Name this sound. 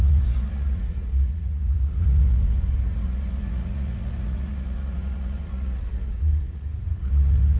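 car engine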